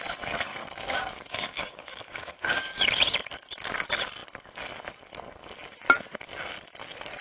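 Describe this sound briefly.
Garage work sped up about thirty times: a fast, high-pitched jumble of tool and metal-part clinks and scrapes, with short chirpy squeaks from sped-up sounds.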